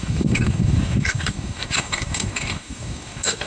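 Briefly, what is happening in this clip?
Irregular metal clicks and clinks of bolts and tools being handled against a tractor's rear hydraulic remote valve stack while its bolts are swapped for longer studs.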